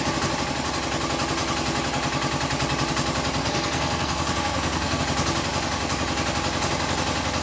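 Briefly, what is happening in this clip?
Small single-cylinder air-cooled diesel engine (Platinum 7.5 hp) running steadily with a rapid, even knock of firing strokes.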